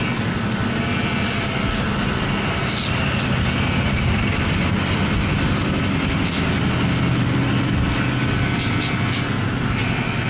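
Electric hair clipper running steadily as it trims the hair at the nape of the neck, a low steady buzz with scattered light clicks.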